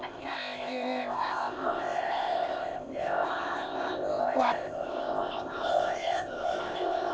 festa e reza do povo kalunga